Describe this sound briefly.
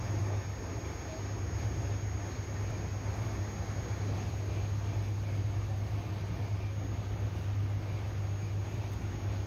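Steady rumble of a moving passenger train heard from inside a sleeper coach, a constant low hum under an even noise.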